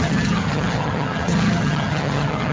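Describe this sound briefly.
Aerial fireworks shells bursting overhead.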